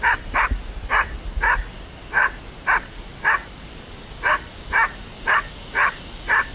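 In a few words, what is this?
dog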